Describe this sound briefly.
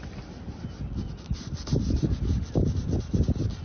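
A pad rubbed by hand over an oxidised plastic car headlight lens.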